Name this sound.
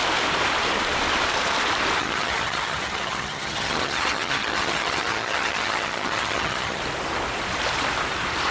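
ocean waves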